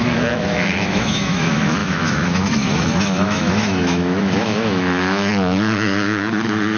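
Motocross bike engines revving on the track, the note rising and falling with the throttle. The pitch swings up and down repeatedly from about three and a half seconds in.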